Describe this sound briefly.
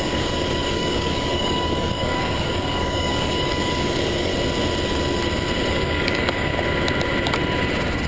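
Military helicopter in flight heard from inside its cabin with the door open: steady engine and rotor noise with a steady high whine over it.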